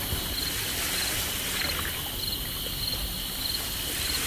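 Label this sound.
insect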